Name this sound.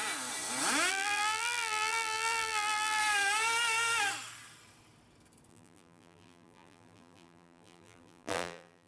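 power tool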